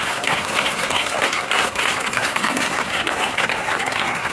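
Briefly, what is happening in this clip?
Crowd applauding.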